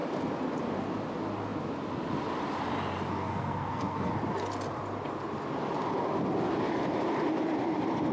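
Steady street and traffic noise, a rushing sound that grows louder about five and a half seconds in.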